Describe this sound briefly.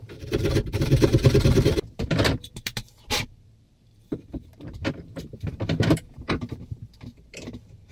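Hand tools cutting beech wood. First come scattered sharp chisel clicks and taps.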